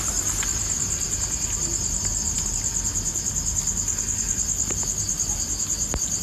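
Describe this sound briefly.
Crickets chirring steadily at night, a high, even trill.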